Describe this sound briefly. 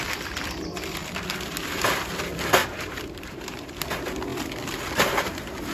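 A pigeon cooing repeatedly, with small birds chirping, while a charcoal bag rustles and a few sharp clicks come from charcoal being handled into a small portable barbecue.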